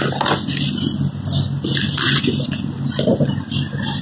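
Sheets of paper rustling, with scattered soft clicks and taps, as note pages are handled and turned over on a clipboard.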